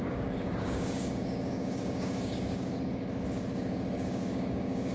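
Steady mechanical hum of an idling engine, holding one even pitch throughout.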